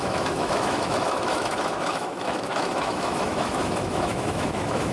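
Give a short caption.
Intamin inverted roller coaster train running through its course at speed, its wheels rumbling on the steel track, with wind rushing over the on-ride camcorder's microphone.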